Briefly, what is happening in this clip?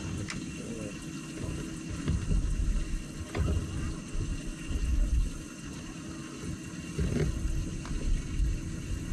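Water lapping and wind rumble around a bass boat on open water.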